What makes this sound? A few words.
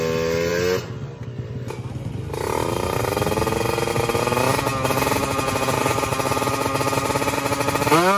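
motorcycle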